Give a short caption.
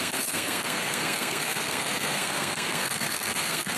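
Steady outdoor rushing noise, with a few faint crackles of dry leaves and tinder being handled.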